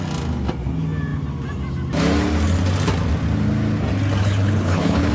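Monster truck engines revving, their pitch rising and falling again and again, with a louder burst of revving about two seconds in.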